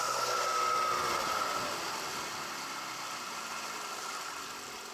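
Johnson 15 hp outboard motor being throttled back from full speed: its pitch and loudness fall steadily over a few seconds as it drops toward idle. The rush of water and wind fades along with it.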